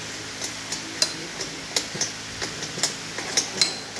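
Irregular metallic clicks and clinks of a hand spanner working the nuts and bolts that fasten a metal swivel caster to a plastic platform trolley, over a steady low fan hum.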